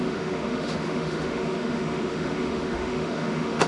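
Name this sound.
gas torch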